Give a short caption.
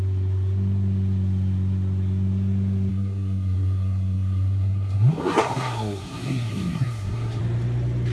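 Lamborghini Murciélago's V12 idling steadily.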